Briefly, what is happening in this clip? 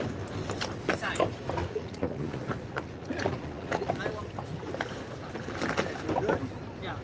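Steady wind and water noise on open water, with faint, distant voices calling out in short bursts and a few light knocks.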